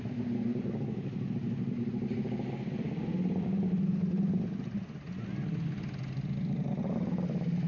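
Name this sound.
engine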